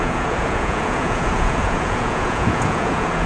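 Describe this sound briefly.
Steady road noise of a car driving along a city street: tyre and engine rumble with an even hiss.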